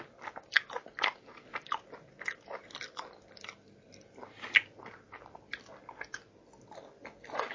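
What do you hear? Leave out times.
Close-miked chewing and mouth sounds of a man eating an Indian meal of paratha and vegetable curries by hand: a dense run of short clicks, with a couple of brief lulls.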